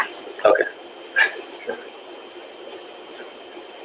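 A person's brief vocal bursts, like a short chuckle or hiccup-like laugh, about half a second in, with a couple of fainter ones after, then only faint room hiss.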